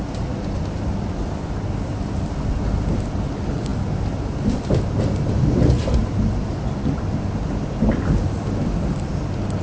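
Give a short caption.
Electric suburban train running, heard from on board: a steady low rumble with a constant electrical hum underneath.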